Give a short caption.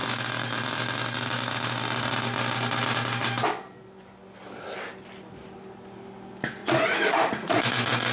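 MIG welder arc on the steel spindles of a go-kart front axle.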